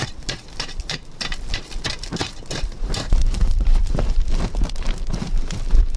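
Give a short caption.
Hand digging in gravelly red earth: a tool scraping and striking into soil and loose stones, giving runs of quick crackling hits and trickling gravel.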